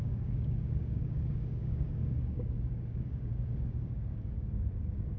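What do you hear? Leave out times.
Car engine and road noise heard from inside the cab while cruising and gradually picking up speed: a steady low rumble.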